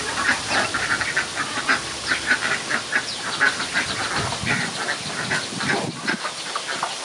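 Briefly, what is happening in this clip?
A flock of domestic ducks quacking, with many short calls overlapping one another.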